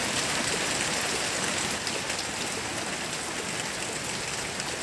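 Steady rain falling, an even hiss that neither builds nor breaks.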